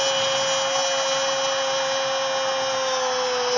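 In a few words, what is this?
commentator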